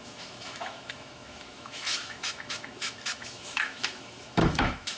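Pump-spray bottle of facial mist spritzed several times in quick short hisses, followed by a louder thump near the end.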